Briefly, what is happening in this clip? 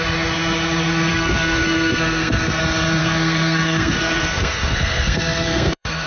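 Electric sander running steadily against a yacht's gelcoat, with a constant motor hum and grinding. The sound breaks off abruptly a few times.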